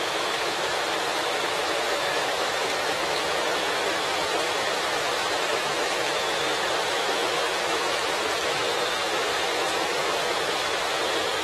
Soundscapes > Nature
Inland Nor'easter Wind and Rain
An hour of sounds from an approaching Nor'easter. It's mainly wind and rain with some crickets chirping in the background. My downstairs neighbors windchimes can be heard occasionally. I would have recorded more audio but wind driven rain was beginning to enter the condo unit! Recorded with a Zoom H6 Essential audio recorder. The recorder was placed indoors on top of a cheap Ikea table located behind a screen door. A small "camera umbrella" was used for rain shielding. Audio edited with Sony Vegas Pro 22.0 (Yes, it can edit audio) and AVS Audio editor.
nature, Noreaster, rain, weather, wind